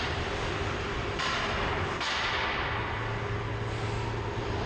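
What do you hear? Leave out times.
Ice hockey rink sounds.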